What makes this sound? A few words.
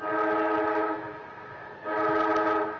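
siren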